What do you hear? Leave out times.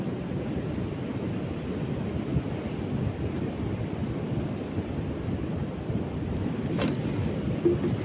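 A few brief clicks and crinkles of plastic bottles being picked up.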